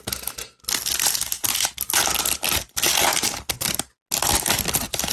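A foil trading-card pack wrapper being torn open and crinkled by hand, in two long spells of crackling with a short pause between them.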